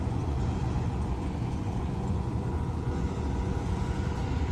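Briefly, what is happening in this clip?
Bizon Rekord Z058 combine harvester's diesel engine running steadily, with a constant higher whine over the engine note.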